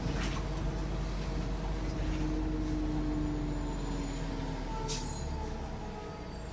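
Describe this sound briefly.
Inside a Volvo B5LH hybrid double-decker bus on the move: a steady low drone from the drive and road, with a whine that glides up and down in pitch several times, and occasional rattles and clicks from the interior.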